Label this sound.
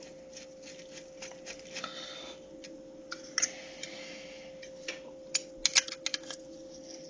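screwdriver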